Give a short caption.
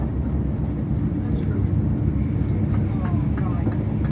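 Steady low rumble of a moving train heard from inside the carriage, wheels running on the track, with no pauses.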